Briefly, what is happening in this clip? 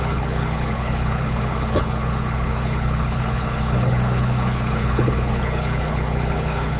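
Wolfe Ridge 28 Pro log splitter's small gas engine running steadily, with a few sharp cracks and knocks from the wood being split.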